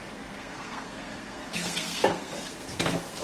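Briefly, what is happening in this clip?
Kitchen faucet running steadily into a stainless steel sink while a round metal pan is washed.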